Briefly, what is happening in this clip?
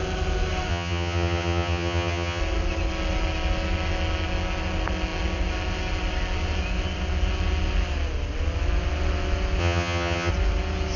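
DJI Phantom 3 quadcopter's four propellers and motors buzzing in flight, a steady many-toned whine.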